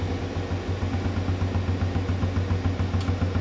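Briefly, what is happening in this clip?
Miyano BNE-34S2 twin-turret CNC lathe running with coolant spraying.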